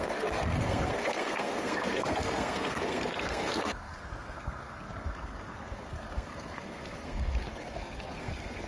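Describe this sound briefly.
Muddy canal water rushing out of a culvert pipe and spilling over a fish-trap barrier, a steady rushing noise.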